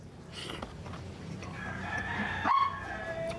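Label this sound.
rooster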